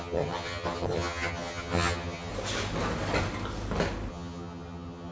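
Hands handling a cardboard box and small plastic parts: scattered clicks, taps and rustles that die away about four seconds in.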